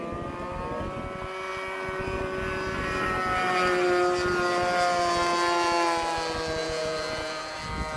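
Engine of a radio-controlled Extra aerobatic model plane flying past: a steady pitched drone that grows louder and rises a little in pitch, then drops in pitch and fades as the plane passes, about two-thirds of the way through.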